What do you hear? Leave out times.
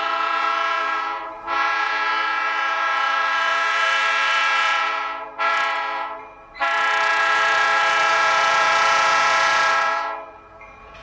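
Diesel locomotive's multi-chime air horn blowing the grade-crossing signal: long, long, short, long.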